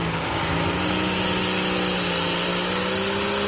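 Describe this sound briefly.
Turbocharged diesel pulling tractor running flat out against the sled.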